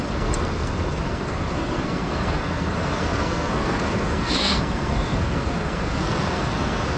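Steady wind rumble on the microphone, with one short scraping noise about four and a half seconds in.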